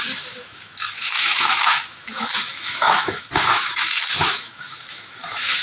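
Strong wind rustling coconut palm fronds in gusts, swelling and fading several times, with a couple of dull knocks a little past halfway.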